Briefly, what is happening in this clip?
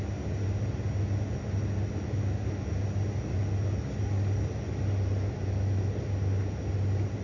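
Cabin noise of a turboprop airliner on its landing approach: the propellers' deep, steady hum under a constant rush of air, with a faint high whine.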